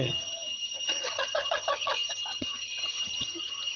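A steady high-pitched tone runs throughout under voices, with a falling voice at the start and a quick run of short pitched sounds about one to two seconds in.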